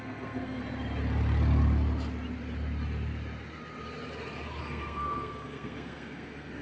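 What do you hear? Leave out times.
Steady low traffic rumble.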